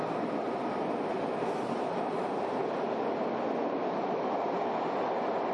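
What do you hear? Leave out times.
SEPTA Broad Street Line subway train running, with a steady rumble of wheels on the rails.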